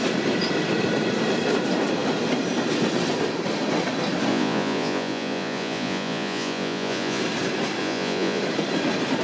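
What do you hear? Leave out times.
Freight train of tank cars and coal hoppers rolling steadily past, its wheels rumbling and clicking over the rail joints, with a thin high-pitched squeal from the wheels.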